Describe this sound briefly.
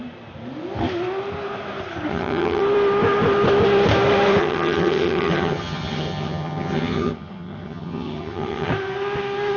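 Drift cars sliding through corners.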